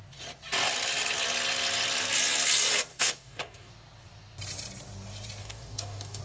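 Cordless drill/driver running in one burst of about two seconds, starting about half a second in, then two quick short blips of the trigger.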